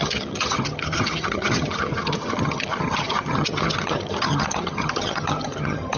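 A whole langoustine being crunched and chewed, shell and legs included: many sharp irregular cracks and crunches over wet mouth noises.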